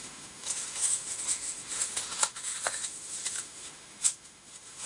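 A strip of paper being folded and pinched between the fingers: soft rustling and crinkling, with a few sharper crackles.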